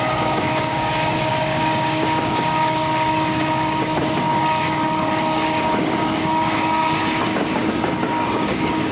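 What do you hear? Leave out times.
Diesel freight locomotives pulling hard as they pass close by.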